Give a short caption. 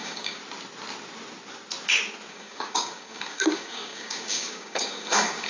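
Computer mouse clicking: a dozen or so short, sharp clicks at irregular intervals over faint hiss, as a picture is dragged and resized on screen.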